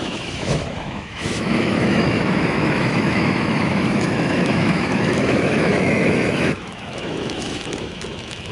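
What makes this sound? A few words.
propane torch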